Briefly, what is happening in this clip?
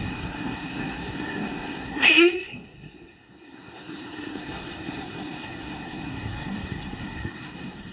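Ivatt Class 2 2-6-2T steam tank locomotive moving off with its coaches, its running sound growing quieter as the train draws away.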